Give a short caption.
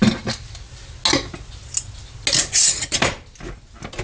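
Metal canning lids and screw bands clinking and scraping against glass mason jars as the lids are set on and the bands screwed down: a long string of irregular light clinks and taps, some with a short metallic ring.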